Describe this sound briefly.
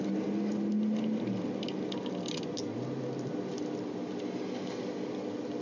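Metal tools and parts clicking and clinking as a screwdriver works at the brush holders and springs in the brush end housing of a brushed 48 V golf cart motor.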